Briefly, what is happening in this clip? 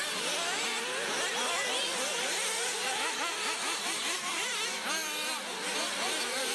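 Several nitro-powered off-road RC buggies racing, their small engines revving up and down in overlapping high whines.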